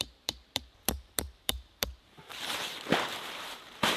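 A tent peg being hammered into gravelly ground: a run of about eight sharp strikes, roughly three a second. This is followed by a longer rustle, the tarp's fabric dragged over dry fallen leaves, with one more knock in it.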